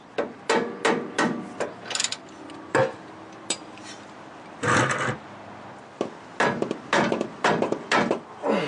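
Sharp metal-on-metal hammer blows in quick, irregular runs on the wrench on a stuck caliper bracket bolt of a 1999 Ford F-350's front brake, to break the seized bolt loose. A longer burst of noise comes about four and a half seconds in.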